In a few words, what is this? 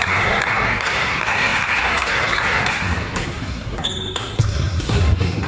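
table tennis ball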